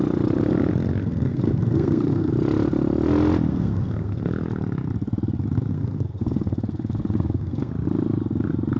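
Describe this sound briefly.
A trail motorcycle's engine runs over rough ground.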